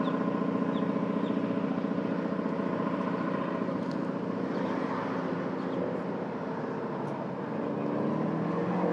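2000 Chevrolet Corvette's 5.7-litre LS1 V8 running hard as the car is driven through an autocross course, growing fainter as it moves away, then rising in pitch as it accelerates about seven and a half seconds in.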